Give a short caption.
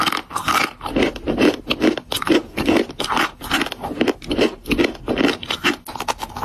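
Chewing and crunching of dry chalk: a dense, unbroken run of gritty crunches and crackles.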